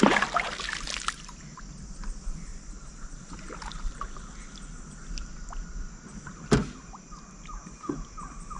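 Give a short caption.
Kayak paddling: water sloshing against a paddle and hull.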